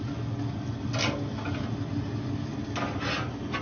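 Metal tongs scraping and clinking against the expanded-metal grates inside a pellet smoker, a few short strokes about a second in, near three seconds and just before the end, over a steady low hum.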